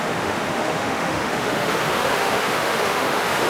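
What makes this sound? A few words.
river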